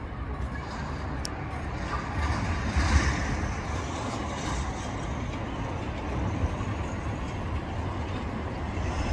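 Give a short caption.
Steady outdoor traffic noise with a low rumble.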